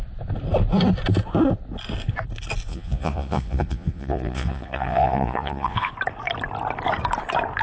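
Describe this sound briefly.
Underwater sound of a speargun hunt.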